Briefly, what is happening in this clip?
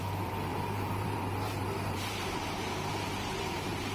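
Dynamic Tamping Express 09-3X track-tamping machine's diesel engine running steadily: a constant low hum with a steady higher tone and a faint high whine, broken now and then by brief hisses.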